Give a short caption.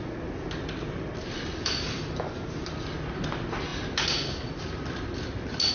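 Metal jack being worked under a motorcycle to lift the rear wheel: irregular metallic clicks and knocks. A few louder clanks ring briefly.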